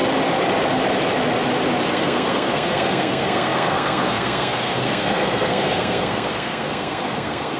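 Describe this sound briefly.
Hanshin Railway electric train running in along the platform, its wheels and motors making a steady rumble with some wheel clatter.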